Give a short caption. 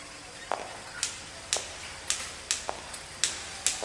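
Footsteps and a white cane tapping on a hard marble floor.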